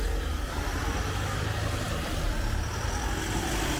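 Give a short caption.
Road traffic on a city street.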